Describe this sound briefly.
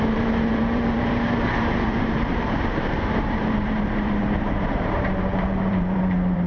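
Turbocharged Honda Civic EG6 SiR on a quarter-mile drag run, heard from inside the cabin.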